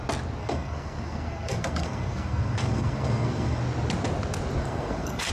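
Skateboard wheels rolling on a concrete deck: a low rumble that grows as the board passes close, with sharp clicks and knocks scattered through, the loudest about five seconds in.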